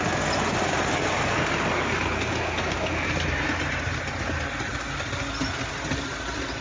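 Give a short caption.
Large-scale garden-railway model diesel locomotive running on its track.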